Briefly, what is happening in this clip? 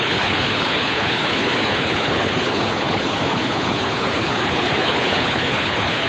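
Steady loud rushing noise, like fast-running water.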